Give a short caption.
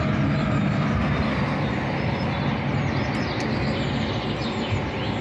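Town ambience: a steady hum of distant traffic with a few faint bird chirps.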